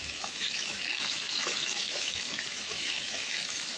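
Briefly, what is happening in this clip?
Fish pieces frying in hot oil in a Trangia 27 frying pan.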